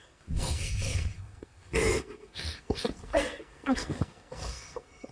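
A woman crying: sharp sniffles and heavy shaky breaths, with a few short broken sobs.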